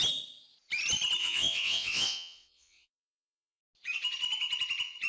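Lesser green leafbird (cucak hijau mini) singing loud, fast chattering phrases of rapid harsh notes: one at the start, a second about half a second in, and a third after a pause of about a second and a half.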